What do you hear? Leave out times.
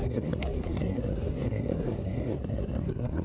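Airflow buffeting the microphone of a camera mounted on a hang glider in flight: a loud, steady low rumble of wind noise that holds even throughout.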